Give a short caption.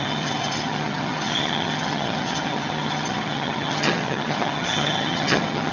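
Smipack XP650ARX automatic shrink-wrapping machine running, with a steady mechanical clatter of conveyors and moving parts.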